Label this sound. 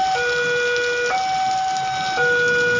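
siren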